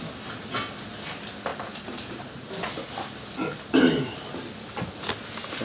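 Scattered small knocks and rustling in a small room, with a louder short sound about three and a half seconds in as coffee is sipped from a mug.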